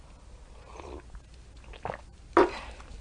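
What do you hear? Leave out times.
Soft drinking sounds from a ceramic mug.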